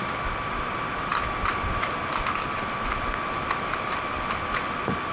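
Rubik's cube being turned fast in the hands: a scatter of quick, light plastic clicks over a steady faint whine. A single sharp knock about four and a half seconds in is the loudest sound.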